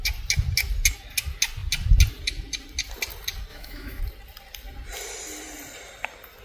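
A faint run of sharp ticks or clicks, about four a second for some three seconds, over an uneven low rumble.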